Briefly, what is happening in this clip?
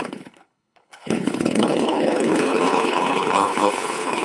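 Chinese knock-off two-stroke gas chainsaw pull-started.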